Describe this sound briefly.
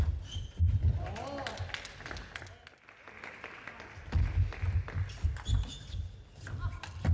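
Table tennis rally: the celluloid ball clicking off the paddles and the table, with thuds of the players' footwork on the court floor.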